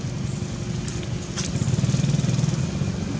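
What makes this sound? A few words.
engine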